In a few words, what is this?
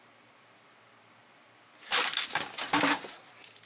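scuffle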